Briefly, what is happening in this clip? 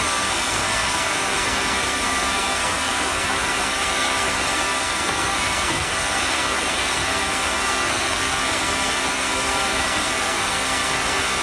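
Roomba robot vacuum running, heard up close from on top of the robot.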